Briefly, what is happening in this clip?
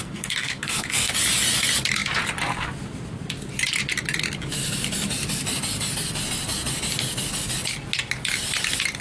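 Aerosol can of oil-based spray paint spraying onto a tub of water.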